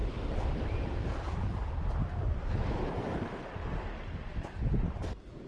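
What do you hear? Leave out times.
Small waves washing onto a shingle beach, under heavy wind buffeting on the microphone, with a few short sharp crunches.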